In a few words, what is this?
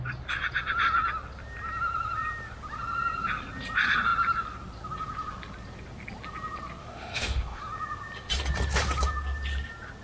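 animal calls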